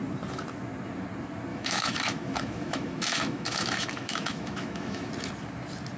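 Scattered light clicks and clinks of small hard items being picked through in a plastic parts box, about six in all, over a steady low hum.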